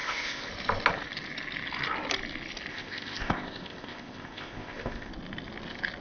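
Beaten eggs sizzling steadily in a small skillet on a camp stove, with a few short scrapes and taps of a wooden spoon stirring them against the pan.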